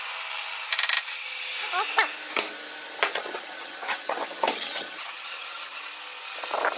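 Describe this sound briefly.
Benchtop table saw running and ripping a board into a thin strip, a steady high-pitched saw noise.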